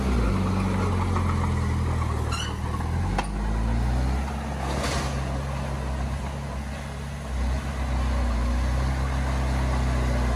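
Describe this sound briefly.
Heavy diesel earthmoving engine running under working load.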